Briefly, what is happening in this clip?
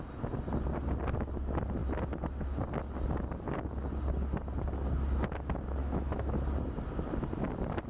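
Wind buffeting the microphone in the open wood bed of a moving 1966 Chevrolet pickup truck, over the truck's road noise and frequent clicks and rattles from the bed. The low wind rumble comes in heavy gusts.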